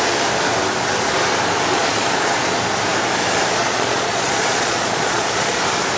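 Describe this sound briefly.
Gravity-feed paint spray gun hissing steadily as compressed air atomises clear coat onto a plastic bumper.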